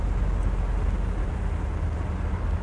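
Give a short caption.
Low, steady rumble of car engines and running gear from cars moving slowly through tight turns.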